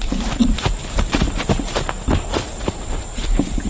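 Running footsteps through grass and brush, irregular footfalls a few per second, over a steady high buzz of insects.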